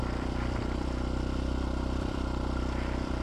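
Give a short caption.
TaoTao TBR7 motorcycle engine running as the bike pulls away from a standstill and rides on, fitted with a new chain and a 17-tooth front sprocket. The engine note is steady.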